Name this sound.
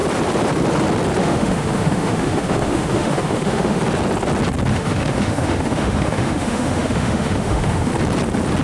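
helicopter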